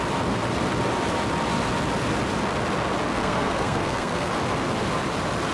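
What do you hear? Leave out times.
Steady rushing roar of tornado wind from a storm film's soundtrack, played back over the hall's loudspeakers, with a faint steady whine above it.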